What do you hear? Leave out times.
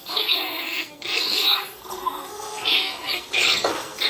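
Pinscher puppies yapping in short, high-pitched barks, over and over in quick irregular bursts as they play-fight.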